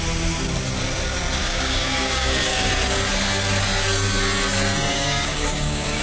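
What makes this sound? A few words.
angle grinder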